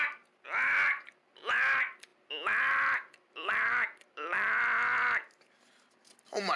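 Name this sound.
voice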